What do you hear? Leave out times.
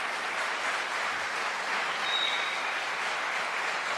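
Concert audience applauding.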